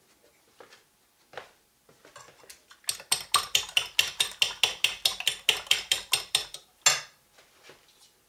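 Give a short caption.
A fork beating eggs against a porcelain bowl.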